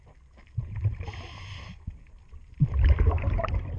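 Scuba diver's regulator heard underwater: a hissing inhalation about a second in, then a louder low rumble of exhaled bubbles near the end, over light ticking and scraping.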